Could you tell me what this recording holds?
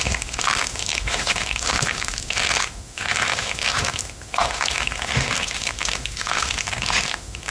Fleshy Pasta Stirring Sounds
This meal of pasta with tomato sauce sounded fleshy, so I decided to record it. Sometimes you can hear the wooden spoon hit the pan. In the end, I even drop some of the past imitating a squish and a splash. Recorded using a phone and a lapel microphone.